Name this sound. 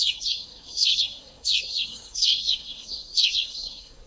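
bird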